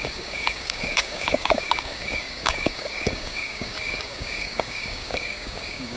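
Crickets chirping in a steady rhythm, about two high chirps a second, with scattered clicks and knocks over them; it all drops away near the end.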